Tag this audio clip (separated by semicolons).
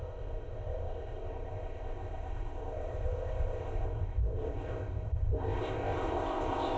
noise; ambience; ambient; field-recording